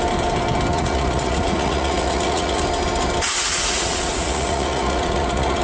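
Diesel multiple unit engine running steadily with a constant hum. About three and a half seconds in there is a brief hissing rush.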